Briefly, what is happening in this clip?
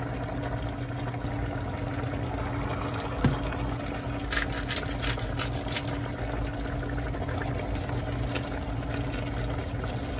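A pan of spicy braised chicken simmering and bubbling on an induction hob, with a wooden spatula stirring through it, over a steady hum.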